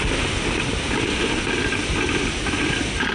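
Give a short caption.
Wheels of a rolling suitcase rattling over a rough gravel path, with footsteps in sandals.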